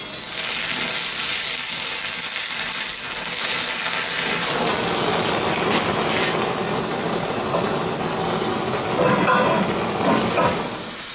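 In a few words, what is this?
torch flame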